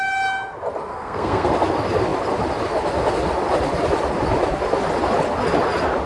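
A train horn sounds steadily and cuts off just under half a second in. Then a Vande Bharat Express passes at high speed on the adjacent track: a loud rush of wheels on rail and clatter for about five seconds, which stops abruptly near the end.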